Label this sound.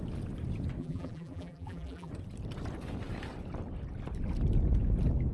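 sailboat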